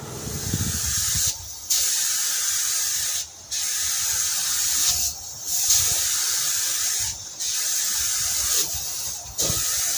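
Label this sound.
spray gun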